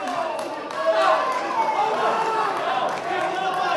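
Pitch-side sound at a small football ground: several voices of players and spectators shouting and calling over one another.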